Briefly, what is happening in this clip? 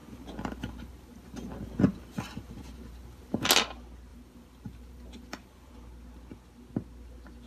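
Scattered small clicks and taps of fingers working a string and bridge pin into an acoustic guitar's bridge, seating the string's end against the pin.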